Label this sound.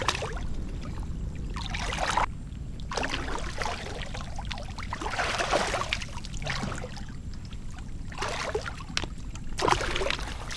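water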